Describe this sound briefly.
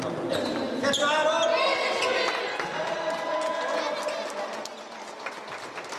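Children's voices chattering and calling out in a reverberant sports hall, with scattered knocks on the wooden floor throughout.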